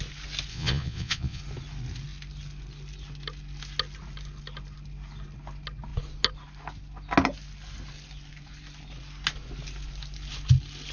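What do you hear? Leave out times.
A spin-on oil filter being unscrewed by hand from a Bukh DV10 marine diesel.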